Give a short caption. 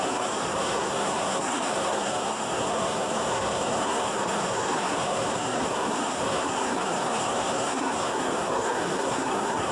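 Small waterfall pouring over boulders into a rock pool: a steady rush of falling water.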